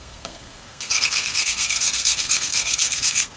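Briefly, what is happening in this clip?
Sandpaper rubbed quickly back and forth over a carved chestnut wooden spoon, in three bouts of rapid strokes with short pauses between them.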